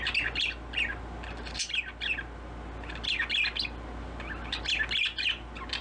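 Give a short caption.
Budgerigars chirping and chattering in a steady stream of short, quick chirps.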